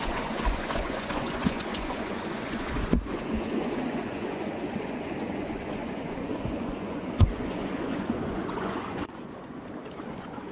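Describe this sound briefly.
Stream water rushing steadily over rocks.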